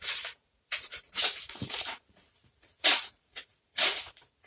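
A sheet of paper scraped and rubbed against the sharp edge of a twist puzzle cube in an attempt to cut it: about four short rustling scrapes with pauses between them.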